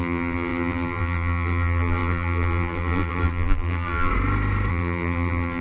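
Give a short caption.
Suzuki DR650's single-cylinder four-stroke engine running steadily under way on a gravel road.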